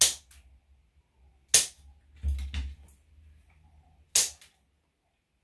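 Dog nail clippers snipping through a dog's claws: three sharp snaps, roughly two seconds apart, with a few fainter clicks and a low bump in between.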